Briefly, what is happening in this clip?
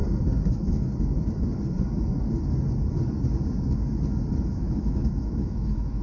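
Cabin noise of a Boeing 737-800 rolling out on the runway after touchdown: a steady low rumble of engines and wheels, with a faint steady whine above it.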